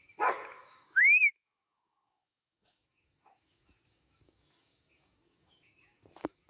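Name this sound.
dog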